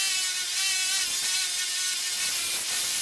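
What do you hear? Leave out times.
Bülle bench polisher running while a small metal plate is pressed against its buffing wheel. Its whine wavers in pitch as the pressure on the wheel changes.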